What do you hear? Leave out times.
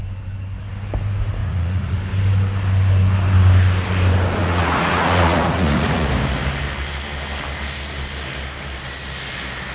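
De Havilland Canada DHC-6 Twin Otter's two turboprop engines as the ski-equipped plane lands.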